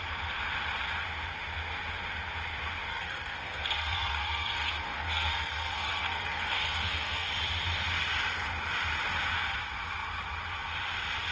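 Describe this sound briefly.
Steady wind rushing over a helmet camera's microphone during flight under an open parachute, with a deep, fluctuating rumble of buffeting under a hiss.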